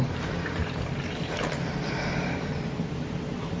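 Milk being poured from a glass into a bowl of flour, a faint soft liquid pour over quiet room tone.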